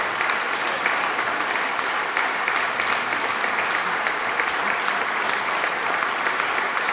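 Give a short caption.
Large audience applauding steadily, a dense even clapping that neither builds nor fades.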